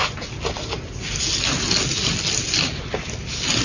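Soft rustling and crinkling of a paper towel and the plastic sheeting under a wet watercolour board as the board's edge is blotted and the board is lifted, in a few faint swishes.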